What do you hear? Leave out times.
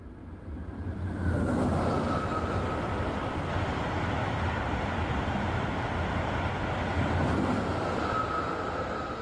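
A Trenitalia high-speed electric train passing.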